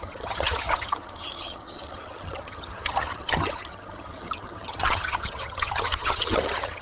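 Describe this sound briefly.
Wading in a shallow river riffle: water sloshing and splashing around the legs in irregular bursts, over the steady run of the current.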